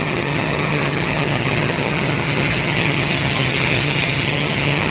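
Traffic on a wet road: a bus's diesel engine running steadily, with a car's tyres hissing on the wet surface as it passes, loudest about two and a half to three and a half seconds in.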